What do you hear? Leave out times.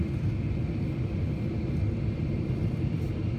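Steady cabin noise of a Boeing 777-300ER on its descent, heard from a window seat beside the wing: a deep, even rumble of airflow and the GE90 turbofan engines, with a faint hiss above it.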